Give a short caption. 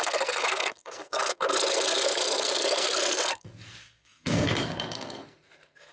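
A small board piece being sanded by hand on a sheet of sandpaper.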